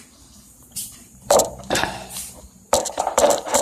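Handling noise close to the phone: a sharp knock about one and a half seconds in, then bursts of crackling rustle with quick clicks, like things being moved about by hand.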